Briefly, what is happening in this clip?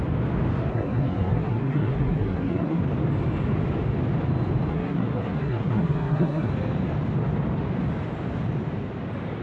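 New York City subway 7 train running along the station platform, its wheels and motors growing steadily louder.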